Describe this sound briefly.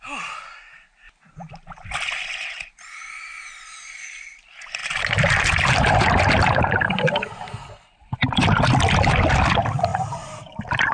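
Scuba diver breathing through a regulator underwater.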